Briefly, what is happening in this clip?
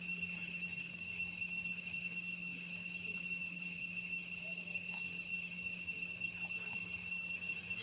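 Insects in the surrounding forest droning in a steady, unbroken high-pitched whine.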